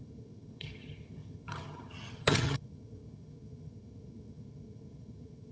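A basketball strikes a hard surface once with a loud thud about two and a half seconds in, followed by a quick second smaller hit. Fainter scuffing sounds come just before it, over a steady low hum.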